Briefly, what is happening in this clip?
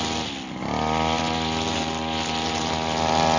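Backpack brush cutter with a nylon line head running at high speed while cutting short grass.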